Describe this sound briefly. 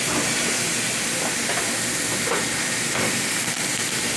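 Chicken strips, sliced onion and tomato frying in a little oil in a pan: a steady sizzle with scattered small pops.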